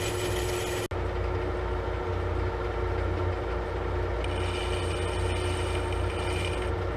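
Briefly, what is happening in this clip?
Monarch lathe running with a steady hum and whine while a parting tool cuts dry into a spinning metal sleeve.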